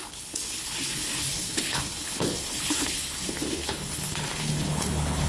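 Goat meat and vegetables sizzling in a hot wok while a metal spatula stirs them, scraping and clicking against the pan now and then. A low steady hum comes in about halfway through.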